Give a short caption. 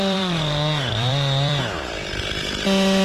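A two-stroke Stihl chainsaw runs at high revs while cutting into a log, as a steady high whine.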